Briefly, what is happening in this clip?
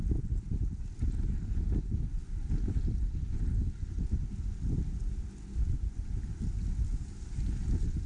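Wind buffeting the camera microphone.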